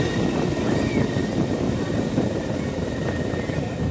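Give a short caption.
Helicopter climbing away overhead.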